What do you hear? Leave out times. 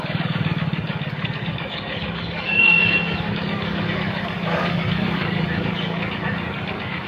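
Street traffic: motorcycle and car engines running and passing, under indistinct voices.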